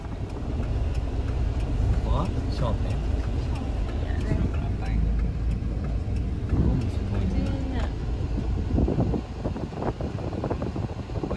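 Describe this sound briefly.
Mazda Bongo van's engine and road rumble heard from inside the cab as it drives slowly, swelling now and then, with brief low snatches of voices.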